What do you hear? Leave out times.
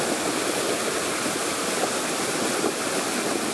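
Muddy floodwater rushing and churning over the rocks of a mountain streambed that was dry before a thunderstorm: a flash flood, a steady rush of water without pause.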